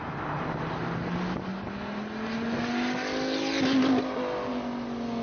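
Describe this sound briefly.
Dodge Viper's V10 engine with a loud exhaust, accelerating.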